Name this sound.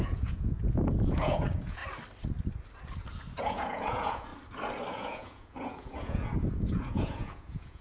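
dog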